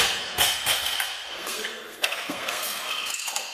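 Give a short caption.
A barbell loaded with bumper plates to 303 lb is lifted and dropped onto the lifting platform.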